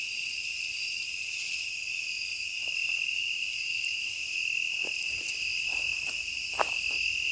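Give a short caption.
Steady night chorus of crickets and other insects.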